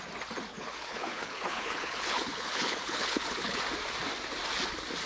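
River water splashing and sloshing continuously as ponies wade through it, with wind noise on the microphone.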